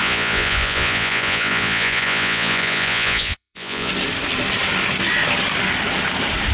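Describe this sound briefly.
Steady rain falling: an even hiss with scattered sharp ticks of drops.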